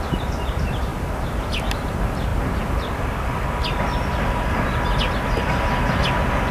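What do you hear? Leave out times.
Small birds chirping over a steady low rumble.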